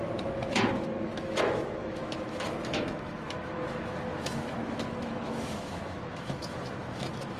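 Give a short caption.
Plastic trash bags rustling and crinkling as they are moved about, with scattered sharp crackles and knocks, over a steady background hum.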